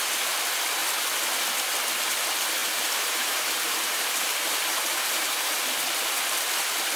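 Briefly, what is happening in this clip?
Steady hiss of running water, with no distinct knocks or other events.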